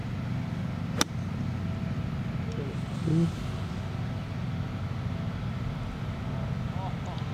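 An iron club striking a golf ball once, a single sharp click about a second in, over a steady low outdoor rumble.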